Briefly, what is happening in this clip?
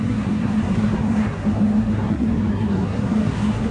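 Steady low hum and rushing noise of a cruise ship's machinery on an open deck.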